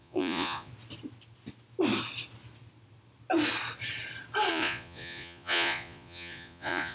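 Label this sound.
breathing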